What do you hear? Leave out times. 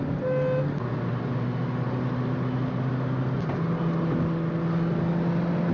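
Volkswagen Polo GT TSI with an aftermarket Remus exhaust, heard from inside the cabin under hard acceleration.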